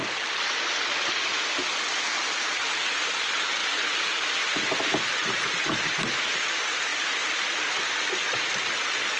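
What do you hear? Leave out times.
Steady rushing of flowing river water.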